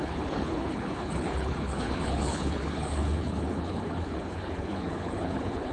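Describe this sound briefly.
Berlin U-Bahn large-profile train departing.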